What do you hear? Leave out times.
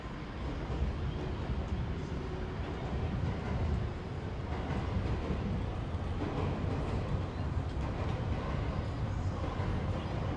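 A train running past on railway tracks: a steady low rumble with a constant hiss, without a clear rhythm of wheel clicks.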